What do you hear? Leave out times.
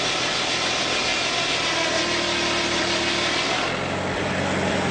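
Sawmill's large circular saw blade cutting through a log.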